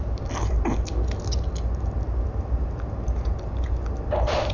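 Small Pomeranian chewing and nibbling a treat from a person's fingers: soft, scattered crunchy clicks, with one brief louder noise near the end.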